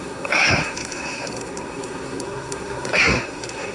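An angler's two short, forceful exhalations, about two and a half seconds apart, from the strain of pumping a hard-bent rod against a heavy fish. A steady low hum runs underneath.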